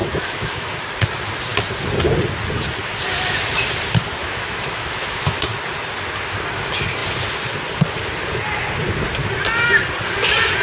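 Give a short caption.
Footballs being kicked and caught in goalkeeper drills.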